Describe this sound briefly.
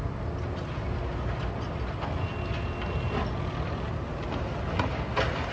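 Steady low rumble of street traffic.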